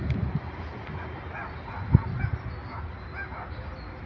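A dog barking faintly in a run of short, repeated barks. A single sharp thump a little after two seconds in is the loudest sound.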